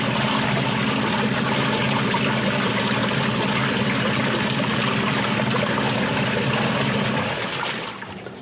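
Praxis 10 kg twin-tub washing machine's wash tub churning water during a softener rinse: a steady motor hum under sloshing water. The hum cuts out about seven and a half seconds in, and the sound falls much quieter.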